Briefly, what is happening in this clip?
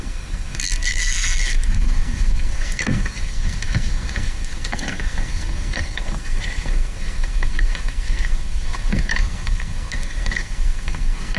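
Fishing gear being handled on a plastic fishing kayak: scattered sharp clicks and knocks of reel, rod and rigging.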